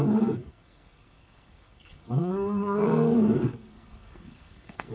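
Lion roaring: a call dies away in the first half second, a long call comes about two and a half seconds in, and another call starts near the end.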